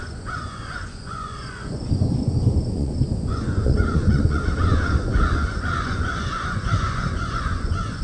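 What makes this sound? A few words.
animal call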